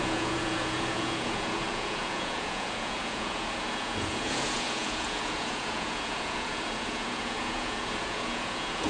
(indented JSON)
{
  "title": "vancouver, davie street, roundhouse community centre",
  "description": "watersounds in the restroom, footsteps and door, in the hallway of the building\nsoundmap international\nsocial ambiences/ listen to the people - in & outdoor nearfield recordings",
  "latitude": "49.27",
  "longitude": "-123.12",
  "altitude": "2",
  "timezone": "GMT+1"
}